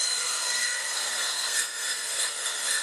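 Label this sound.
circular saw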